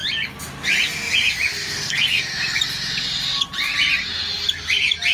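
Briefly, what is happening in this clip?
Fallow cockatiels calling over and over: many short, rising and falling calls.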